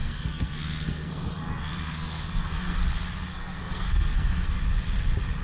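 Kubota M6040 tractor's four-cylinder diesel engine running, a low continuous rumble as the tractor moves slowly.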